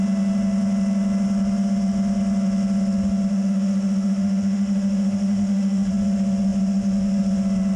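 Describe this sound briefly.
FPV drone's electric motors whining at a steady, unchanging pitch, heard through its onboard camera, with rough wind noise over the microphone.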